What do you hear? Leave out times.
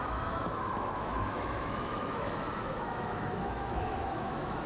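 Ice hockey game in a rink: a steady din of spectators' and players' voices and calls, with a few sharp knocks of sticks and puck on the ice and boards.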